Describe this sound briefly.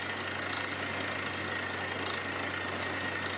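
Truck-mounted borewell drilling rig running while drilling: a loud, steady machine noise of engine hum under a dense hammering hiss, without pause.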